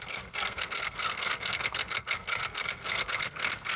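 A fast, slightly uneven run of sharp clacking key strikes, like typing, many per second.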